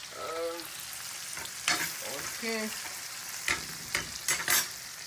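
Mixed vegetables sizzling in a frying pan with a steady hiss, while a utensil stirs them and scrapes and clinks against the pan several times from about two seconds in.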